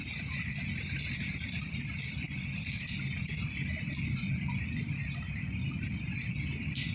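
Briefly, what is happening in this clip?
Heavy rain falling steadily onto a waterlogged courtyard, an even hiss dotted with many small drop splatters.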